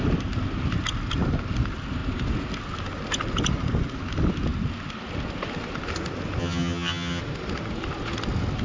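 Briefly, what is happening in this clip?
Wind buffeting the microphone in uneven gusts while riding along, a dense low rush with no clear engine note.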